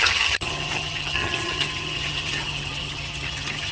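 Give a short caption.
Chicken pieces frying in oil in a large metal pot over a wood-fired stove: a steady sizzle dotted with small crackles and pops.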